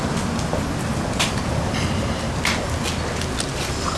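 Footsteps of a flag party walking in on paving stones: a few light, sharp clicks over a steady low outdoor rumble.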